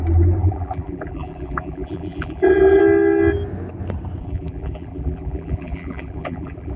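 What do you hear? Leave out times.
Steady road and engine noise inside a moving Suzuki car's cabin, with small knocks and rattles.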